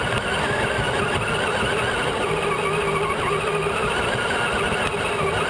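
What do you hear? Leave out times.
Electric motor and geared drivetrain of a radio-controlled crawler truck whining as it drives over rough ground, heard close up from inside its body.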